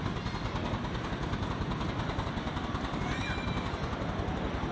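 A 10¼-inch gauge 4-4-2 miniature steam locomotive working towards the listener, its exhaust beating in a fast, even rhythm. A brief high chirp about three seconds in.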